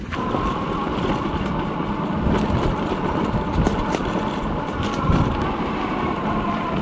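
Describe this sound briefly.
Off-road electric dirt bike riding on a dirt track.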